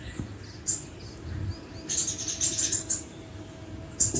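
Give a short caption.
A small bird chirping faintly.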